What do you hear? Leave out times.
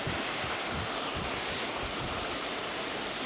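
Sea surf: a steady rush of waves on a shore, with a few low thumps underneath.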